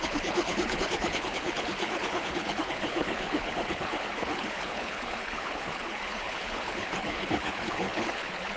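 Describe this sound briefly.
Steady rush of flowing stream water.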